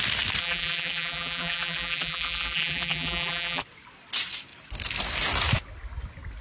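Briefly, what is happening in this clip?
Beef steaks searing on a hot stone slab over a campfire.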